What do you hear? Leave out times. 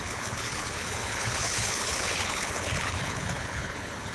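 Model railway train, a diesel locomotive hauling a rake of coaches, running past along the track.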